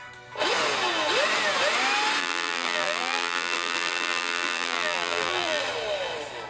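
12-volt car vacuum cleaner motor, used as a blower, switched on by touching its bare wires to the power contacts about half a second in: a loud whine over rushing air climbs, dips twice, holds steady, then winds down over the last couple of seconds as the power is cut.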